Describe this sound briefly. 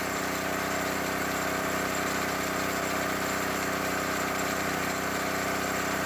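Small Honda overhead-cam engine on a homemade roller running steadily.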